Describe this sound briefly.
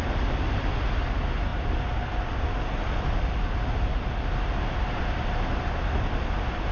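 Heavy wind rumble on the microphone from riding a 3000-watt DIY e-bike at speed, with the electric motor's thin, steady whine held at one pitch as the bike cruises at constant speed.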